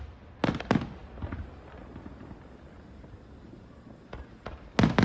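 Aerial fireworks shells bursting overhead: a loud boom right at the start that trails off, two more bangs about half a second in, a couple of fainter pops later on, and a pair of loud booms near the end.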